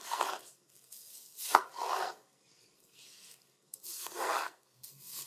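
Chef's knife slicing through watermelon on a wooden cutting board: four separate cuts spaced a second or two apart, the second starting with a sharp tap.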